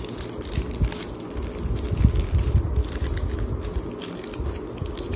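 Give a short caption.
Thin clear plastic bag crinkling and crackling in the hands as a camera battery is worked out of it, with many small irregular crackles.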